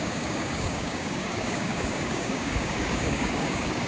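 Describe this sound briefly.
Surf breaking and washing up the beach in a steady rush.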